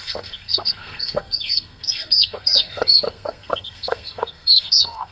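Young chicks peeping in short, high, arched calls, several a second, growing louder near the end, over a mother hen's low, soft clucks.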